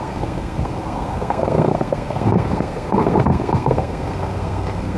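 Fishing tackle being handled in an inflatable boat: a soft rattle about one and a half seconds in, then a sharp knock and a quick run of clicks and knocks as a rod is lifted.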